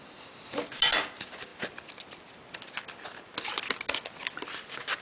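Paper rustling and crinkling as a square is folded and its diagonal creased by hand, with light taps and scrapes of a clear plastic shoehorn used as a bone folder to press the crease. The loudest crackle comes about half a second in, with more scattered rustles around the middle.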